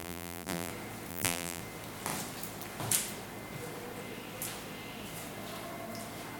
Dpto. Prehistoria y Arqueología - Facultad de Filosofía y Letras, 28049 Madrid, España - People going up/down stairs
This recording shows the distinctive sounds of the stairs inside the faculty made by people walking through them.
You can hear:
- Sounds of steps going up and down stairs
- Some crackling sound from the stairs
- Feet crawling
Gear:
Zoom h4n
- Cristina Ortiz Casillas
- Erica Arredondo Arosa
- Daniel Daguerre León